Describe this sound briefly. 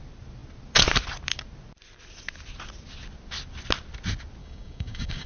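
Pen nib scratching across paper, with a few sharp clicks.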